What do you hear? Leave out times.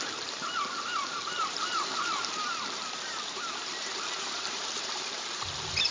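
Stream water trickling steadily over a small cascade of stones, with birds chirping.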